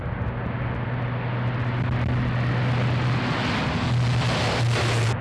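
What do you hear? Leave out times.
Lockheed Martin C-130J Super Hercules turboprops running loud as the aircraft rolls down the runway and lifts off: a steady propeller drone with a low hum underneath.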